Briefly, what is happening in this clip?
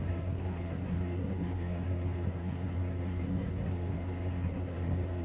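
Chevrolet's engine idling steadily under the open hood, a low, even drone, kept running with the air conditioning on while its refrigerant is being topped up.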